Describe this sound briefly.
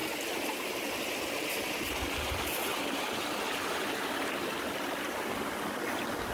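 A stream flowing: a steady rush of running water.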